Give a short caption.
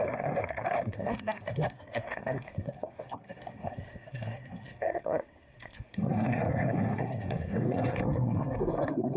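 Scuba diver breathing underwater through a regulator: a short hiss on each inhale.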